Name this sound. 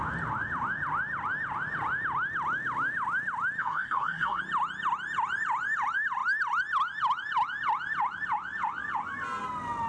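ambulance siren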